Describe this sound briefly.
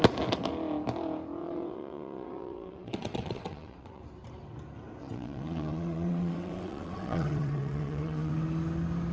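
Supercar engines at high revs, one car after another accelerating and passing, the pitch rising and falling with each.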